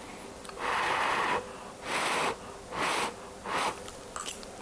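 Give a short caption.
A man chewing a mouthful of tender braised oxtail.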